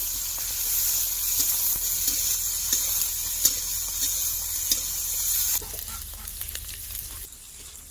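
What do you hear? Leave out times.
Oil sizzling in an iron kadai as freshwater mussel meat is stir-fried, with a metal spatula scraping and clinking against the pan.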